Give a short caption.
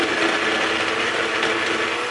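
REDMOND personal blender running steadily at full speed, its blade churning a thick smoothie with ice in the jar.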